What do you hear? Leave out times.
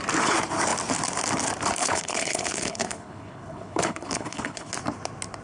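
A small cardboard box opened by hand and a figure in a clear plastic bag pulled out.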